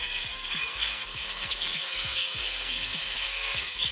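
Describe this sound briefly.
Black+Decker G650-IN 650 W angle grinder with a toothed wood-cutting disc, sawing into a block of wood. Its high motor whine sags in pitch each time the blade bogs down in the cut.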